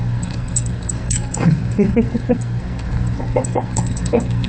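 Dog licking and chewing a frozen FrostyPaw treat: wet mouth clicks and smacks mixed with short squeaky notes, busiest from about a second and a half to four and a half seconds in.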